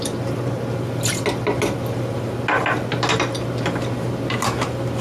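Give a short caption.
Worcestershire sauce dripping from a wooden measuring spoon into a stainless steel stockpot, with a few scattered light clicks and knocks as the sauce bottle and wooden spoons are set down on a wooden table. A low steady hum underlies it.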